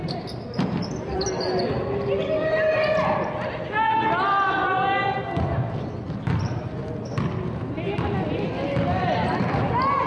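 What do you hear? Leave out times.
A basketball being dribbled and bounced on a hardwood gym floor during play, with players' and coaches' voices calling out throughout.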